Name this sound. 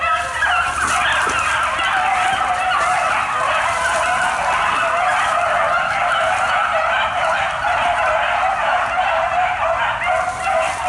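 beagles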